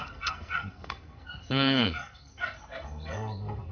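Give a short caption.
Young Rottweilers at play: quick rhythmic panting up close.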